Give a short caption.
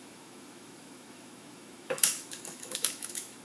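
Metal lamellar plates laced with paracord clinking against each other as they are handled.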